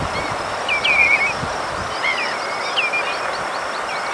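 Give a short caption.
Black-winged stilts calling.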